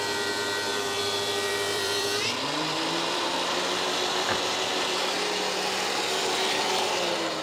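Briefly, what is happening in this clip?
DeWalt DW735 thickness planer with a Byrd Shelix helical carbide cutterhead planing a board, running without its chip-ejection impeller and with chips drawn off by dust collection.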